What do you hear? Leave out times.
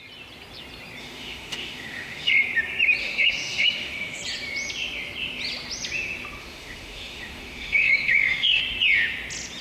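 A chorus of many small birds chirping and twittering at once, with short quick notes overlapping and swelling into louder bouts several times, over a faint steady low hum.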